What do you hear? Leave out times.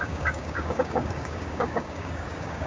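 Hens clucking faintly in short, scattered clucks.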